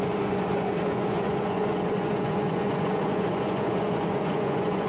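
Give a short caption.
Gear hobbing machine running, its hob cutting the teeth of a helical gear under a flow of coolant: a steady mechanical whir.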